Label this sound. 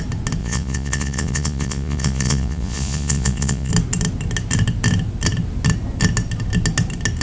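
glass bottle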